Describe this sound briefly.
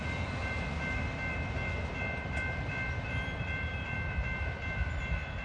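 Double-stack intermodal freight train rolling past.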